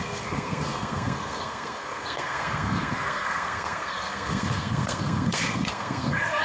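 Cricket bat striking the ball: a sharp crack about five seconds in, just after a shorter click, over open-air ambience with chirping calls near the end.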